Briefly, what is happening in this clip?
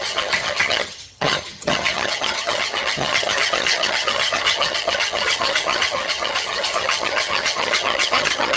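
Eggs, sugar and milk being beaten together in a mixing bowl: a steady, rapid beating noise.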